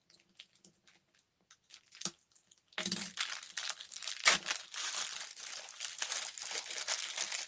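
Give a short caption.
Clear plastic wrapping crinkling and rustling in bursts as it is pulled off a tote bag's handles, with two short lulls.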